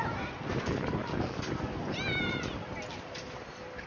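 A single short, high-pitched animal call about two seconds in, rising and then falling in pitch, over low background noise.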